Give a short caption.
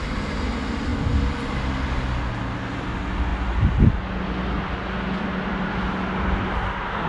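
Motor vehicle running with a steady low rumble and hum.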